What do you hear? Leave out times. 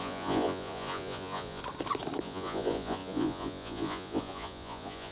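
Jindo dog licking ice cream from a handheld plastic cup: irregular wet tongue clicks and smacks against the cup.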